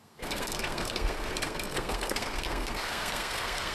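Steady rain, a dense patter of drops, starting abruptly after a brief silence about half a second in.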